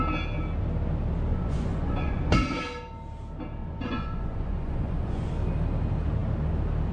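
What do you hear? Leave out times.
Heavy loaded barbell touching down on rubber floor mats during deadlift reps.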